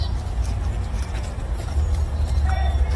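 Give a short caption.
Outdoor backyard ambience under a low steady rumble.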